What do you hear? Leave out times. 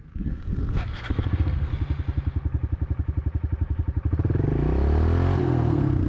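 Trail motorbike engine revving up and down as it is ridden.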